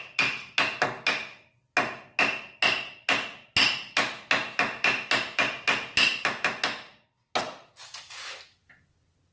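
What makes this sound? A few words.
hammer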